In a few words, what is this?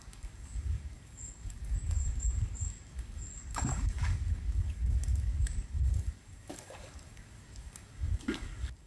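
dripping water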